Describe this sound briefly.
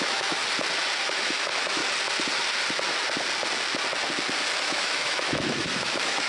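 Fireworks display: a dense, continuous barrage of pops and bangs from rockets and shells bursting overhead, with no let-up.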